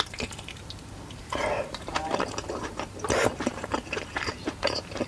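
Close-miked chewing and lip-smacking of a pork momo (steamed dumpling): a dense run of quick, irregular mouth clicks, with louder bursts about one and a half and three and a half seconds in.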